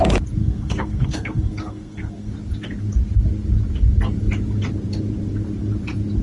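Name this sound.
water lapping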